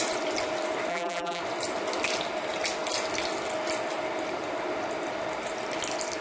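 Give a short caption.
Salt brine poured steadily from a plastic jug into a plastic tub, splashing over the stuffed eggplants packed inside to cover them for pickling.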